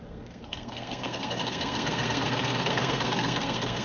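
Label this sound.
sewing machine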